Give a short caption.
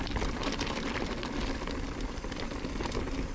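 On-One Scandal hardtail mountain bike riding a dirt and gravel trail: tyres crunching and rumbling over stones, with many small rattles and clicks from the bike.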